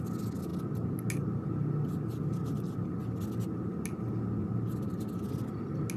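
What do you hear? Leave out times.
Watercolour brush stroking paint across paper: faint scratchy brushing with scattered small clicks, over a steady low hum.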